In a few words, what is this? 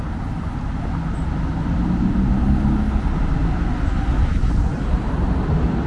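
traffic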